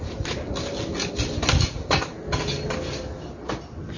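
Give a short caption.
Metal blade of a long-handled lawn edger scraping and clinking in irregular strokes as it pulls cut grass away from the lawn edge.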